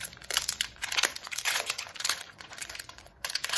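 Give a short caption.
Crinkly orange blind-bag wrapper being pulled and torn open by hand: a dense run of irregular crinkles and crackles.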